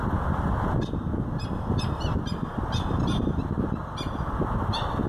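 Black-winged stilt calling: a run of short, sharp notes, several a second from about a second in, over a steady low rumble.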